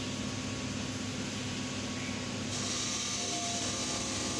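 Steady electrical hum of a paper roll slitter rewinder at rest. About two and a half seconds in, a loud, steady hiss starts suddenly and carries on.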